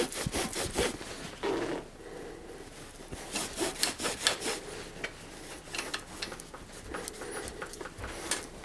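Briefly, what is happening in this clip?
Cloth rag rubbing over a bicycle frame in irregular wiping strokes, polishing off sprayed furniture polish, with a few light knocks.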